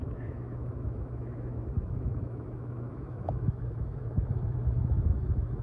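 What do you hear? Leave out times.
Honeywell Belmar ceiling fan running at high speed: a steady low motor hum under the rush of air from the blades, which buffets the microphone with an uneven low rumble.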